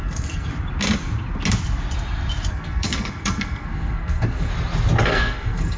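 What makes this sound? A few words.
keys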